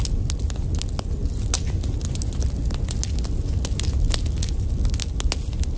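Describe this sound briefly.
Wood fire crackling in a fireplace: frequent irregular sharp pops and snaps over a steady low rumble of burning.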